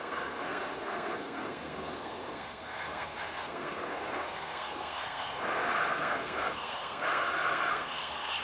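Airbrush spraying paint: a steady hiss of air, with two louder spurts about five and a half and seven and a half seconds in.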